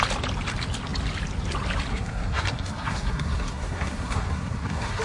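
Water trickling and lapping at the riverbank over a steady low rumble, with scattered small splashes and ticks.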